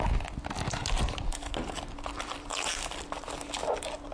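Plastic wrapping crinkling and crackling as it is picked and peeled off a small cardboard model-car box, with two dull thumps about a half and one and a half seconds in.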